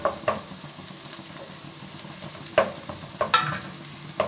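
Vegetables frying in oil in a metal pan, a low steady sizzle, as chopped capsicum is tipped in from a steel bowl. Quick metal clinks come right at the start, then a few knocks against the pan. The loudest knock, about three and a half seconds in, rings briefly.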